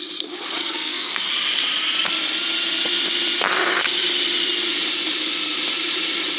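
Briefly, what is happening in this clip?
Riding noise picked up by a camera mounted on a mountain bike's handlebar in town traffic: a steady mechanical rattle over road noise, with scattered sharp clicks and knocks.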